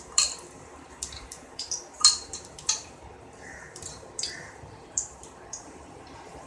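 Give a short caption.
A spoon clinking in a steel tumbler and drops of cooking oil landing in a heated pan: scattered light clicks and drips, with a few sharper ticks.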